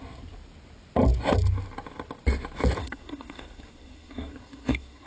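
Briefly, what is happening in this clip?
Hiker scrambling over loose rock: irregular footsteps, knocks and scrapes on stone, with the rubbing and bumping of a handheld camera mount.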